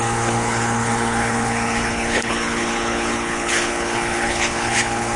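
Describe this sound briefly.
1998 Trane XL1800 5-ton heat pump running steadily in its defrost cycle, reversed into cooling mode, with a constant mechanical hum from its reciprocating compressor. The defrost has run unusually long, which the owner takes for demand defrost that will not stop until all the ice is off the coil.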